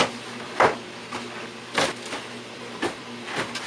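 Cardboard gift boxes being set down and stacked on a bed: about five short knocks and scuffs, the second one the loudest, over a faint steady hum.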